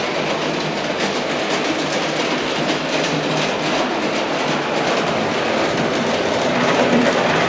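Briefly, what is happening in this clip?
Hornby O gauge No. 2 Special tank clockwork locomotive running on tinplate track: the spring-driven motor whirs while the wheels clatter over the rail joints, in a steady mechanical rattle. It sets off suddenly at full noise as the brake is released.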